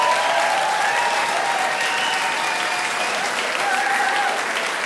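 Audience applauding, the clapping slowly dying down, with a few voices in the crowd.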